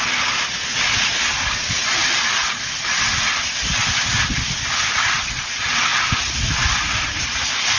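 Garden hose spray nozzle hissing steadily as it jets water into a stainless steel bowl of fish fillets, with splashing and sloshing in the bowl as the fillets are rinsed by hand.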